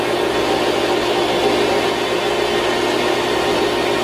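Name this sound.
metal lathe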